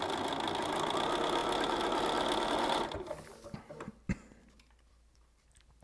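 Bernina 570 QE sewing machine stitching steadily with a very short stitch length through fabric and its foundation paper, running for about three seconds and then stopping. A single sharp click follows about a second later.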